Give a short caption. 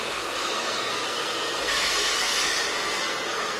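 F-16 fighter jet engine heard from the cockpit: a steady rushing noise with a thin high whine.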